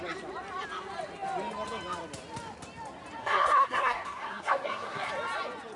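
Several voices calling and shouting during a wheelchair basketball game, loudest in a burst of high shouts about three and a half seconds in, with a few short knocks.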